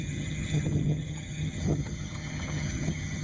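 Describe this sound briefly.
An engine running steadily at idle, a low hum that holds the same pitch throughout, with no revving.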